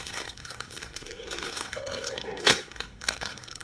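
Clear plastic packaging crinkling as a makeup brush set is unwrapped by hand, with one sharp snap about two-thirds of the way through.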